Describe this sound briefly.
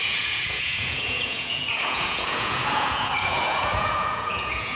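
Badminton doubles rally: sneakers squeaking over and over on the wooden court, with racket hits on the shuttlecock.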